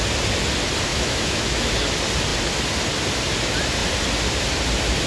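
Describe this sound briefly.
Steady rushing of a mountain trout stream: an even hiss of moving water with a low rumble underneath.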